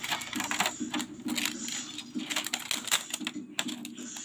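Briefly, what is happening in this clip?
Rapid, irregular clicks and clatter of hard objects being handled, consistent with amplifier circuit boards being picked up and moved about.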